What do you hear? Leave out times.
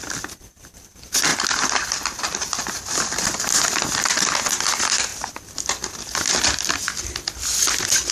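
Crinkly plastic cat-treat pouch crinkling in quick bursts as a cat noses into it and a hand holds it. There are two long busy spells with a quieter middle stretch of scattered small clicks.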